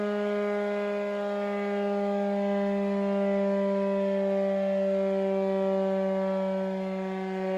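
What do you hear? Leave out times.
Air raid siren sounding the 10 pm curfew signal: one long, loud wail with many overtones that slowly falls in pitch.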